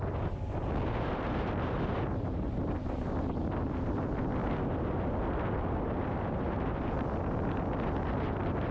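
Bass boat under way: wind buffeting the microphone over the steady drone of its outboard motor and water rushing past the hull.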